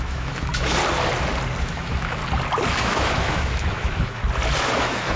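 Small outboard motor on an inflatable boat running low and steady as it comes in to shore. Its wake washes up on the sandy bank three times, about two seconds apart.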